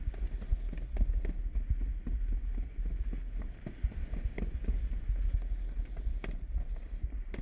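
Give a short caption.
Alpine slide sled running fast down the concrete track, with a constant low rumble and wind buffeting the camera microphone. Frequent rattling knocks from the sled on the track, and a few brief high squeaks.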